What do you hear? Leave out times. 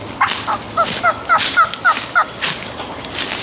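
A wild turkey call.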